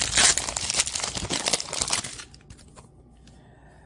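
Baseball card pack's wrapper being torn open and crinkled: a dense crackling rustle for about two seconds, then it stops and goes quiet.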